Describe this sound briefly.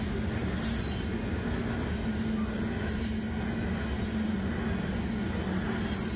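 Union Pacific freight train's covered hopper cars rolling past at speed: steel wheels on rail making a steady loud rumble with a constant hum, and scattered light clicks and clanks.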